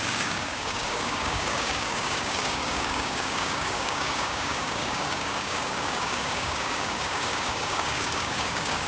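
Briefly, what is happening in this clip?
Fountain jets splashing steadily into a shallow basin: a continuous patter of falling water.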